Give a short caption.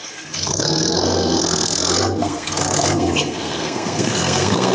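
Off-road 4x4's engine revving hard.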